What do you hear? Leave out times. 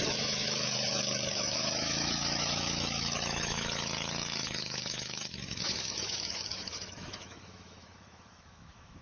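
Lifted off-road golf cart driving on dirt trails, its motor revving up and down.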